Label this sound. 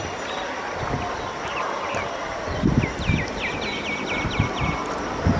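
bird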